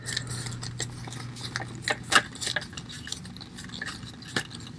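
Irregular light clicks, taps and rustling of a plastic doll being handled as a pair of shorts is worked up its legs.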